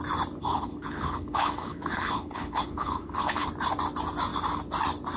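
Volcanic-stone face roller rubbing and rolling over the skin of the nose: faint, irregular scratching strokes, several a second. The stone ball drags and sticks rather than gliding smoothly.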